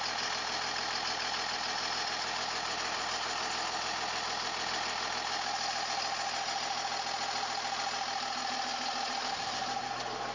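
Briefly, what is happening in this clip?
Caterpillar 938H wheel loader's diesel engine idling steadily, heard close up with the engine compartment open.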